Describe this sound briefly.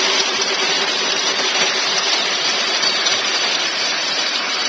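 Lionel O-gauge model train rolling past on FasTrack: a steady mechanical rush of wheels on the rails and the locomotive's motors, with a steady hum under it. It swells as the train draws near.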